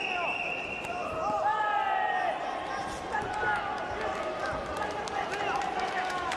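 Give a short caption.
Several voices shouting and calling out over a full-contact karate bout in a large hall.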